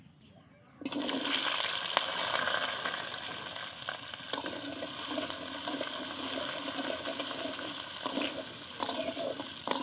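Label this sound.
frying food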